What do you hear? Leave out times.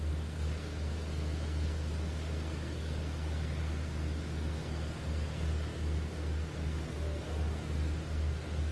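Diesel engines of a standing passenger train idling: a steady low drone with a regular throb.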